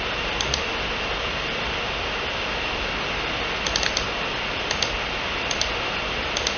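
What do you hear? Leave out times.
Computer mouse clicking at irregular intervals.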